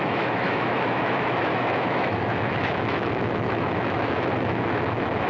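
Diesel-hauled freight train running at speed: a steady, unbroken noise of wheels on the rails.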